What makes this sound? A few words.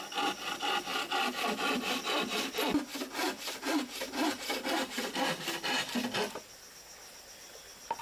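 hand saw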